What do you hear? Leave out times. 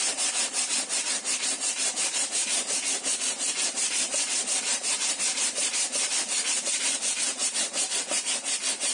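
Coarse P60 sandpaper rubbing by hand over the wooden planking of a model ship's hull, in rapid, even back-and-forth strokes: a steady scratchy hiss.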